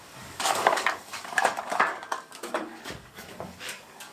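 Irregular metal scraping and clattering at a coal-fired steam boiler's furnace front, as iron fittings, tools and coal are handled on the stokehold floor. The scrapes come thickest in the first half and thin out after.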